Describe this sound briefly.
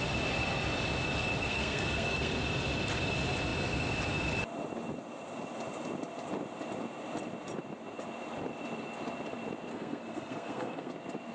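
Class 40 diesel locomotive working a train of coaches: a loud, dense rumble with a steady high turbocharger whistle on top.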